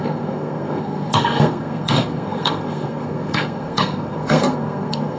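Cutlery clinking against dishes during a meal: about eight sharp clinks at irregular intervals, starting a second in.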